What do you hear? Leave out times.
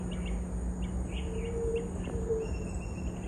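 Outdoor ambience: a steady high-pitched insect drone.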